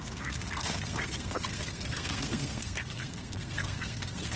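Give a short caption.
Canada geese and mallards feeding on grain on icy ground: faint scattered clicks of bills pecking, with a few soft calls.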